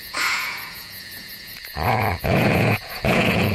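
Dog growling in four loud bursts of about half a second each, starting about two seconds in.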